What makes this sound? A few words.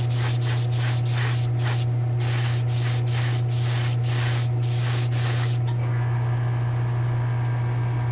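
spray gun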